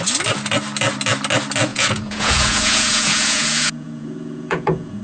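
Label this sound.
3D printer controls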